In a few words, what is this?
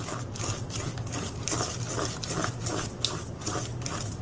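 spoon stirring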